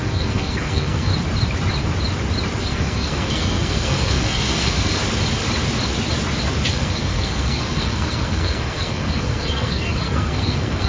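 Cricket chirping in a steady rhythm, about four short high pulses a second, over a low steady outdoor rumble.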